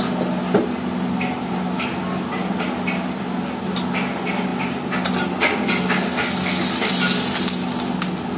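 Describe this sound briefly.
Steady low hum of a wok stove and its overhead extractor fan, with a steel ladle and brush scraping and clinking against a carbon-steel wok. There are stretches of hissing and sizzling from the hot wok as it is cleaned and oiled.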